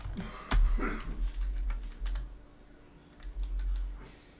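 Typing on a computer keyboard: scattered keystrokes at an uneven pace, with one sharper, louder key strike about three-quarters of a second in.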